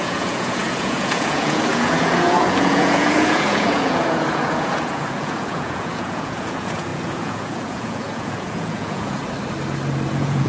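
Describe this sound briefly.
Street ambience with traffic going by.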